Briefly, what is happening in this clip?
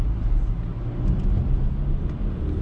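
Volkswagen Polo's engine and tyre noise heard from inside the cabin while driving in traffic: a steady low drone whose pitch shifts a few times as the car changes speed.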